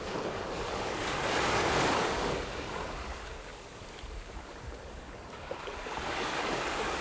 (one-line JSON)
{"title": "磯崎村, Fengbin Township - Sound of the waves", "date": "2014-08-28 16:52:00", "description": "sound of water streams, The weather is very hot\nZoom H6 MS+ Rode NT4", "latitude": "23.70", "longitude": "121.55", "timezone": "Asia/Taipei"}